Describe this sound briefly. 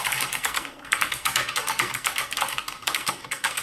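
Xenics Titan Optical V2 mechanical keyboard with Outemu optical blue (clicky) switches being typed on fast: a dense, continuous stream of clicky keystrokes with a few short pauses.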